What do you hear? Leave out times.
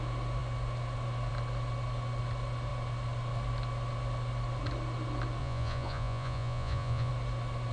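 A steady low hum with a thin steady tone above it, with a few faint computer mouse clicks as menu items and drop-down lists are picked.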